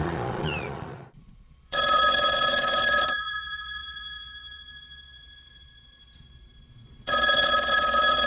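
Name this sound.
telephone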